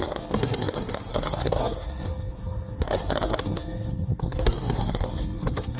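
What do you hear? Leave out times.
Fireworks display: many sharp bangs close together, over a continuous low rumble.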